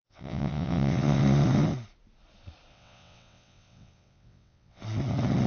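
A sleeping domestic cat snoring: two long, loud snores of about two seconds each, roughly three seconds apart.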